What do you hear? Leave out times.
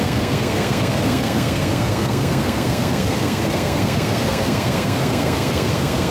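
Fast-flowing river rushing over rocks.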